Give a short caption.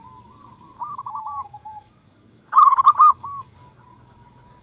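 Zebra dove (perkutut) singing.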